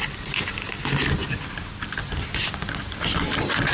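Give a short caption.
Light, irregular clicks and scratches of a small electrolytic capacitor's wire legs and fingertips against a circuit board as the capacitor is fitted into its holes.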